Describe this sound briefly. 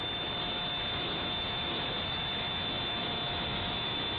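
Electric ducted fan of a Habu RC jet running steadily at flying throttle, heard from a camera mounted on the airframe. It is a loud, even rush with a steady high whine.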